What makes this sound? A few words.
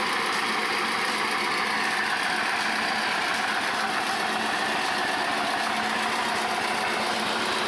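diesel engine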